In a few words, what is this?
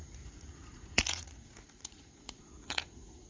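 plastic wrapper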